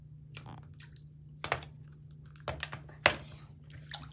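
Plastic toy dinosaur dipped and moved in shallow water in a bathroom sink: a handful of small, irregular splashes, drips and plastic knocks against the basin.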